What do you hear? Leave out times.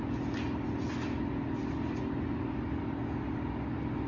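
A steady low hum with an even hiss underneath, unchanging throughout.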